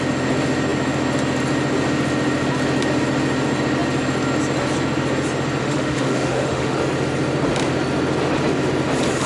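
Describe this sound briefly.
Diesel railcar running at speed, heard from inside the car: a steady engine drone over rolling wheel-on-rail noise, with a few sharp clicks from the track.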